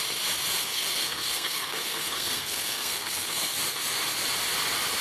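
Plasma cutting torch of a Hồng Ký HK 416 welder-cutter hissing steadily with its compressed-air arc as it cuts a hole through a steel flat bar.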